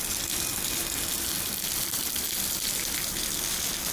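Steady hurricane rain with sharp spatters of drops and a low, gusty wind rumble.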